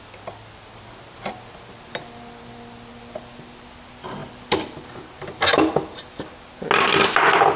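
Small steel hand tools, scissors and a scribe, tapping and clicking against a steel ammo can lid, with light scattered clicks at first. Near the end the tools are set down in a louder clatter on the wooden workbench.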